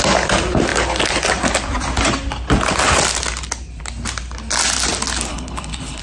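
Foil Pop-Tart wrapper crinkling as it is handled. There is a run of sharp crackles over the first three seconds, a short pause, then another burst of crinkling.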